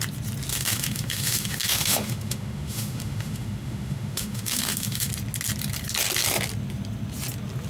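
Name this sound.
card pack wrapper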